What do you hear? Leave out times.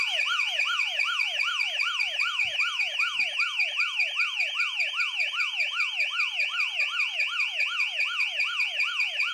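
HOMSECUR H700 burglar alarm siren going off after a motion sensor is triggered with the system armed.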